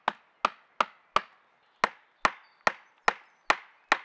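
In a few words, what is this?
saw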